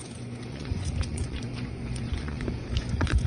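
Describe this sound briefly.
A white-tailed deer eating dried corn kernels: a run of small crunching clicks as it picks up and chews kernels from the pavement and from a hand.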